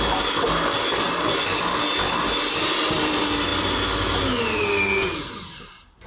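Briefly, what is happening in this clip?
An electric mixer's motor runs steadily.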